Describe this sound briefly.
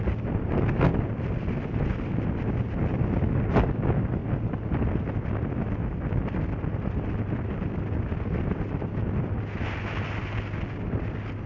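Steady road and wind noise from a moving motorcycle, engine hum underneath and wind on the microphone.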